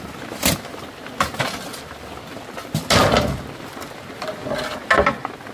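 Bamboo poles knocking and clattering as they are handled: a string of sharp knocks, a longer, louder clatter about three seconds in, and another knock near the end.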